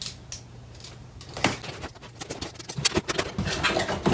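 Cardboard packaging being handled as a box is opened. A few light clicks come first, then from about a second and a half in a run of rustling, scraping and knocks as the flaps are pulled open.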